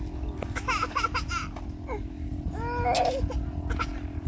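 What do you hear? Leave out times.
Distressed human voices crying and screaming in a heated quarrel: several long, high-pitched wails that waver up and down.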